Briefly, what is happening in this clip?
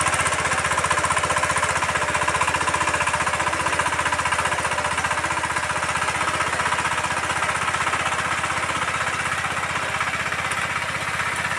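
Walk-behind power tiller's single-cylinder diesel engine running steadily under load as its rotary tines churn the soil.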